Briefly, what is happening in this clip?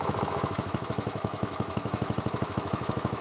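A Honda E800 portable generator's small single-cylinder OHC four-stroke engine running with a steady firing beat.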